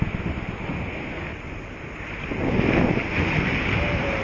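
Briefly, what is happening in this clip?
Sea surf breaking and washing around a sea kayak, with wind buffeting the microphone.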